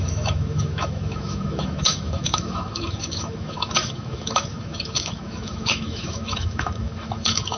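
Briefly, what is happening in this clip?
Close-up eating sounds: a person chewing mouthfuls of rice and curry with many sharp wet mouth clicks, while fingers mix rice and curry on a steel plate.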